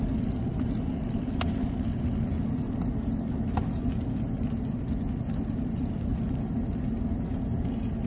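Steady low mechanical hum, with two sharp metallic clicks about two seconds apart as a metal wiring tool taps the foil tray while meat slices are flipped on a wood-stove top.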